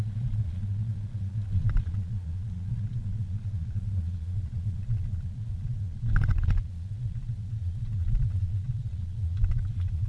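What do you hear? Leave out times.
Steady low rumble of a car's engine and tyres heard from inside the cabin while driving on a paved street.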